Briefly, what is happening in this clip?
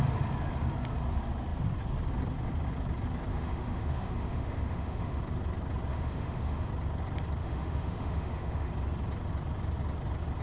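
Scania K124 bus's straight-six diesel heard from inside the cabin: idling at a stop.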